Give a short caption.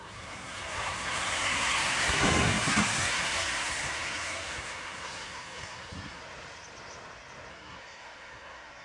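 Green Great Western Railway Turbo diesel multiple unit passing at speed.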